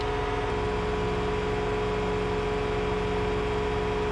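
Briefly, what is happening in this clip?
John Deere 8270R tractor's six-cylinder diesel engine idling steadily.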